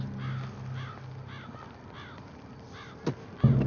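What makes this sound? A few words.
crow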